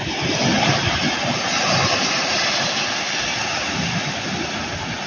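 Small lake waves breaking and washing up onto a sandy shore, a steady rushing surf with a low, uneven rumble underneath, swelling about half a second in.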